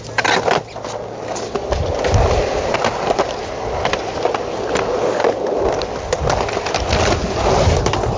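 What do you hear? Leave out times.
Skateboard wheels rolling over concrete sidewalk in a continuous rumble, with frequent sharp clicks as the wheels cross pavement joints and cracks.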